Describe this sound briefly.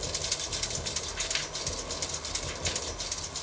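A wavering tone.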